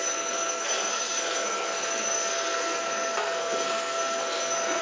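Vacuum cleaner running steadily with a constant motor whine, sucking up broken windshield glass particles.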